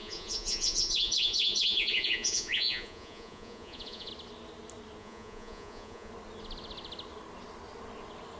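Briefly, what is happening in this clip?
Bees buzzing close to the microphone.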